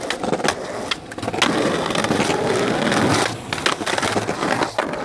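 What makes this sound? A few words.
skateboard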